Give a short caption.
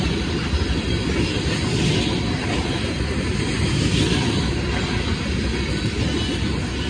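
Loaded gondola cars of a freight rock train rolling past: a steady rumble of steel wheels on rail.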